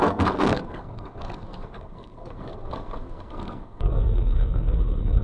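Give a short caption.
A vehicle collision on dash-cam audio.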